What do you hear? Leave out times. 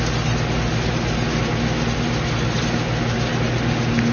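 Plastic seasoning shaker shaken over a bowl of raw chicken wings, a faint quick rattle of spice over a steady low hum.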